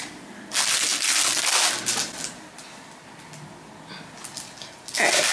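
Plastic packaging crinkling in short bursts as baby clothes are handled, over the first couple of seconds and again near the end.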